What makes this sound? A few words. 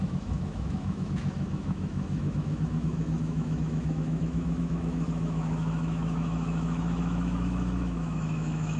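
engine and winch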